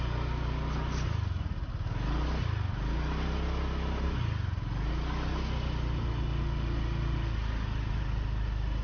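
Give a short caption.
Small motorbike engine running, speeding up and easing off several times, with a steady rush of wind noise over it.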